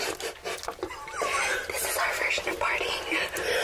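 Soft whispered talk over scattered clicks of tongs and chopsticks against bowls and a tray of saucy food during a mukbang.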